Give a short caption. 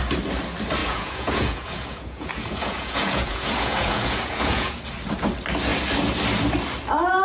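Paper gift bag and tissue paper rustling and crinkling as a boxed doll is pulled out.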